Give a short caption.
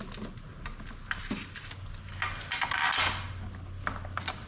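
Scattered small clicks and taps of hands handling a composite spoiler winglet against the car's spoiler and starting its screws by hand.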